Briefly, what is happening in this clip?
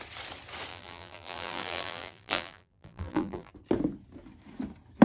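Tissue paper and plastic wrapping crinkling as a pair of sneakers is lifted out of its shoebox.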